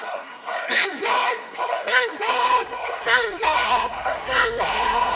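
A group of voices shouting a chant in unison, one call about every second. Each call swoops up into a held note, and the last few calls are held longer.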